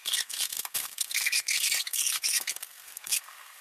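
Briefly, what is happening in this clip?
Clicks and scrapes from handling a hole saw and the round plugs it cut from masonry board.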